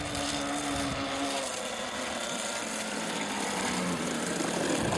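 OS 40 VRM two-stroke glow engine with a tuned pipe, running hard in an RC rigger hydroplane: a high, raspy buzz over hissing spray. The pitch drops partway through as the throttle is trimmed back, and it grows louder toward the end as the boat passes close.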